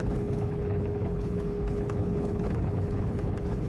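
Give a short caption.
Airbus A320 taxiing, heard inside the cabin.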